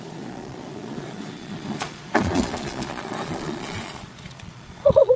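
Small go-kart skidding sideways over loose dirt and gravel, a loud rough scraping crunch that starts a little under two and a half seconds in and fades over about two seconds. Near the end a short wavering shout.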